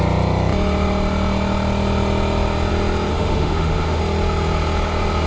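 Motorcycle engine running under way, heard from on board the bike, its pitch slowly climbing as it pulls. Under a second in, the sound cuts abruptly to a steady cruising note.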